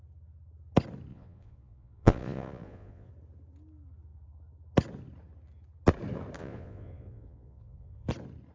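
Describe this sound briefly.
A 'Tannerite' consumer firework cake, Unsafe and Insane, firing shot after shot. Each shell goes up with a sharp launch crack.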